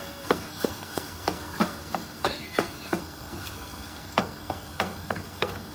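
Wooden spoon knocking against the side of a metal pot as it stirs tomatoes in liquid, a sharp knock two or three times a second, with a short pause about halfway through.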